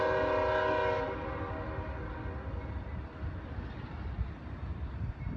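Diesel locomotive horn sounding a chord of several tones that cuts off about a second in, over the steady low rumble of a freight train rolling past. A short low thump near the end.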